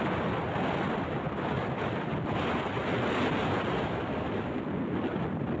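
Wind rushing over the microphone of a moving vehicle: a loud, steady noise with no clear engine note.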